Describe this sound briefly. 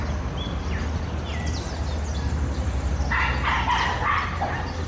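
Parakeet giving harsh, scratchy calls in three bursts.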